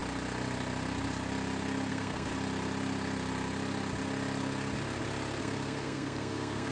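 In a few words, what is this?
ATV engine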